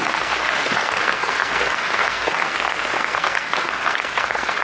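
A large audience applauding, dense, steady clapping in response to an applause line.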